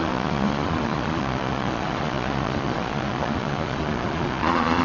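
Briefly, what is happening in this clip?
Street traffic.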